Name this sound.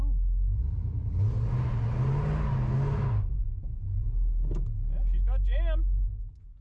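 car engine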